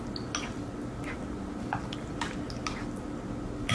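A toddler eating off a spoon: faint wet mouth clicks and smacks of chewing scattered throughout, then two sharp clicks close together near the end.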